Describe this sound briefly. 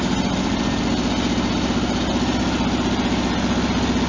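1973 Chevrolet C65's 427 cubic-inch V8 gas engine idling steadily.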